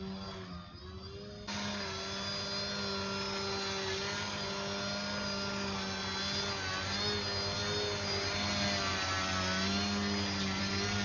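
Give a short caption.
Electric motor and propeller of a Future Model Edge 540T 38-inch foam 3D RC plane buzzing.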